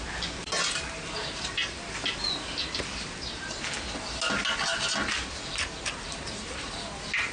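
Light clinks and knocks of a metal bowl and enamel plate as rice-flour dough is kneaded and shaped by hand: one clink about half a second in, a quick run of several about four and a half seconds in, and one more near the end.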